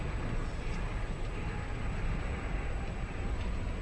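Steady low rumble of a car's tyres and engine heard from inside the cabin while it drives along a highway.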